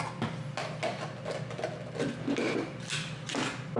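Kitchen handling sounds on a wooden countertop: a string of light knocks and clinks as a small glass bowl is set down and seasoning containers are picked up, the loudest about two and a half seconds in, over a low steady hum.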